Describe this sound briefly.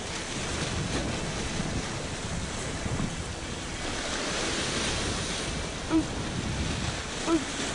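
Sea waves surging and breaking against rocks, with wind buffeting the microphone in gusts.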